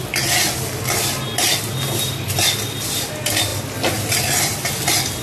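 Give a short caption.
A flat metal spatula scrapes and taps against a metal kadhai as peanuts, dried coconut slices, curry leaves and nuts are stirred and dry-roasted, with quick strokes throughout.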